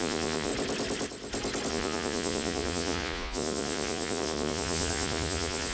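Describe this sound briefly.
Loud, sustained automatic gunfire.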